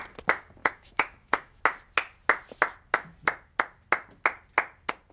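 Hands clapping in a slow, even rhythm, about three claps a second.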